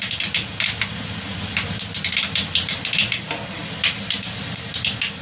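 Mustard seeds, cumin and chana and urad dal crackling in hot oil in a wok: many sharp, irregular pops over a steady sizzle, the dal being fried until golden for a tempering.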